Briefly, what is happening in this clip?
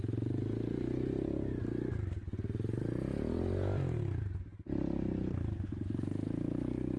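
Apollo RFZ 125cc pit bike's single-cylinder four-stroke engine running under load, revs rising and falling as the throttle is worked.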